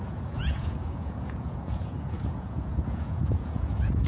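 Footsteps scuffing along a gritty winter sidewalk over a steady low city rumble, with faint ticks of grit underfoot and a brief high rising chirp about half a second in.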